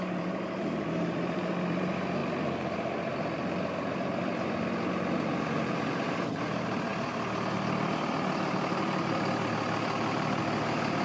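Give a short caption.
Diesel engine of a 2003 Freightliner M2-106 single-axle box truck running steadily at low speed, heard from outside the truck.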